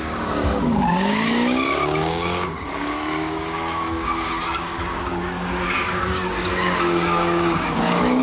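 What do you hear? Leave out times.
A car doing donuts in a pit.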